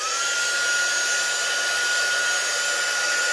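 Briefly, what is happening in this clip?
Handheld craft heat tool blowing steadily to dry wet clear gesso on cardstock, with a single whine over the rush of air.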